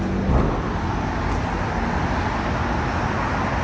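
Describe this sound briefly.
Steady background noise of city traffic, an even wash of road sound with no single vehicle standing out.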